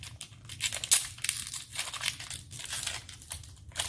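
Small plastic packet from an L.O.L. Surprise doll crinkling and crackling in the hands as it is twisted and pulled to tear it open. The crackles come in an irregular run, with a few sharper ones about one and two seconds in.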